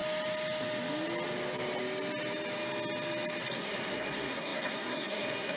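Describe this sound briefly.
Two small wet/dry shop vacuums running, an Armor All AA255 2.5-gallon and an older Shop-Vac. One is switched on and spins up to a steady whine.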